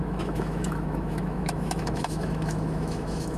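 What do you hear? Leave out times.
Steady low hum inside a parked car's cabin, with scattered short clicks and rustles from two people eating takeout food and one drinking from a paper soda cup.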